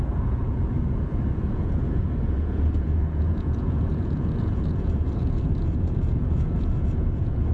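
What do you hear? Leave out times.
Dashcam audio of a moving car: steady road and vehicle noise.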